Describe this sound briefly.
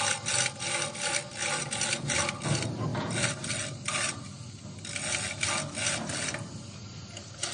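Hand chain hoist being pulled to lift a truck leaf spring pack: a few sharp metallic clinks.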